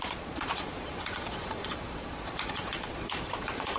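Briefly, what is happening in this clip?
Typing on a computer keyboard: faint, irregular keystrokes in short runs of clicks.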